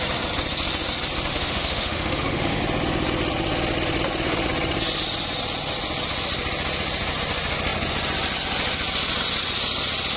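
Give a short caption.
Engine-driven homemade circular sawmill running steadily, its blade cutting through an old mahogany log.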